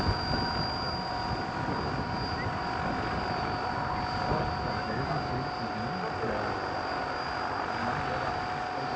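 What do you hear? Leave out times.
Two large electric-powered scale model tandem-rotor helicopters (1/7-scale CH-113 Labrador / CH-46 Sea Knight, Kontronik Pyro 850 motors, 2.2 m rotors) flying together: a steady high whine from the drives over continuous rotor noise.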